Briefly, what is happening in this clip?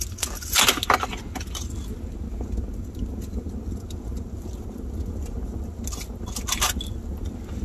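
Knife work on a thin plank of split firewood.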